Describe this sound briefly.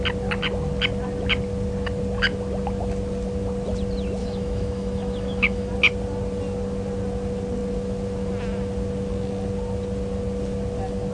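Steady low hum under quiet bush ambience.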